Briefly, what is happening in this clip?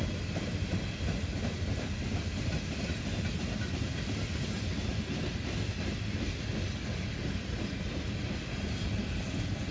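Empty Norfolk Southern coal hopper cars rolling steadily past: a continuous rumble of steel wheels on the rails.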